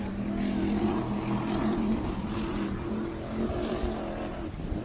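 Offshore racing powerboat's engines running at full speed, a loud, steady drone that holds its pitch and eases slightly toward the end.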